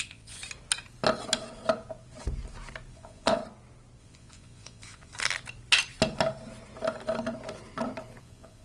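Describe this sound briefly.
Aluminum channel beam and plastic gear rack being slid through a small aluminum bracket assembly and handled on a wooden table: scattered clicks, knocks and light metallic clinks, with brief scraping as the parts slide.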